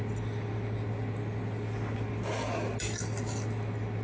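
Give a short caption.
Metal fork clinking and scraping on a dinner plate as food is scooped up.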